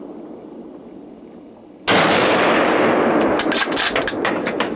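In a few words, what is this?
gunshot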